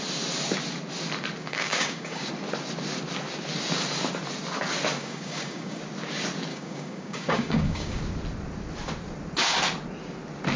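Rustling and clicks of a hydration backpack being handled as its plastic water bladder and drinking tube are pulled out, with a low thump about seven and a half seconds in and a loud sharp snap just before the end.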